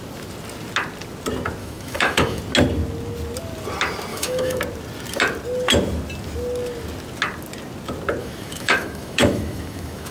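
Railroad track jack clicking as its handle is pumped to lift a shipping container: irregular sharp metal ratchet clicks, roughly one every second, with a few short squeaks midway.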